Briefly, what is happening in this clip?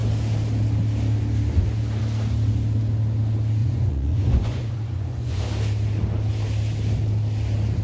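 Motorboat engine running with a steady low hum, over the rush of water and wind.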